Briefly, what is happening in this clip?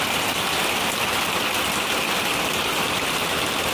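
Heavy rain mixed with hail pelting a corrugated roof: a dense, steady clatter of countless small impacts.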